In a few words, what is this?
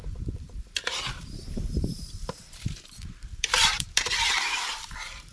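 liquid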